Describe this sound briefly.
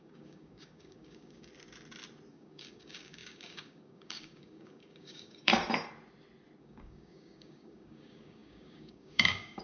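Hand peeler scraping zest off an orange in faint rasps.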